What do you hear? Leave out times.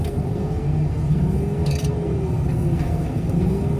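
Heavy equipment diesel engine running under working load, its pitch rising and falling over and over as the load changes, with a few sharp knocks.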